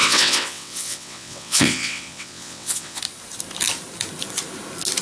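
Construction paper being handled, with scattered rustles and crackles and one sharp knock about two seconds in.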